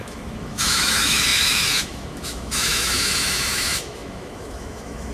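Norfolk & Western 611 steam locomotive letting off steam in two loud hissing blasts, each a little over a second long, cutting on and off abruptly with a short gap between.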